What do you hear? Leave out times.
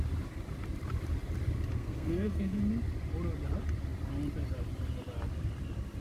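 Steady low rumble of a safari vehicle driving along a forest track, engine and road noise.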